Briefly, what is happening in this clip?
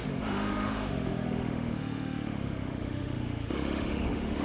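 Yamaha YZ450F motocross bike's four-stroke single-cylinder engine revving up hard and backing off again and again while riding a dirt track, with wind rushing over the microphone at the rider's helmet.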